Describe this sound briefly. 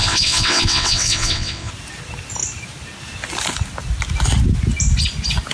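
A paper seed packet crinkling and rustling in a small child's hands, with scattered small clicks and a few low rumbles.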